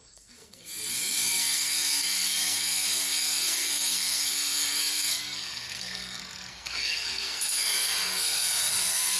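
Cordless angle grinder grinding on a motorcycle's steel side stand. It starts about a second in, eases off a little past halfway, spins back up and bites again.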